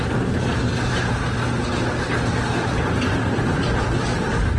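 Garage door opener running as a sectional garage door rolls up, a steady mechanical hum with a fine rattle.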